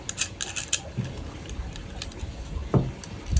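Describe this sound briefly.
Steel chain links, carabiners and snap hooks of a Whip Bat swing trainer clinking and jingling as they are clipped together by hand.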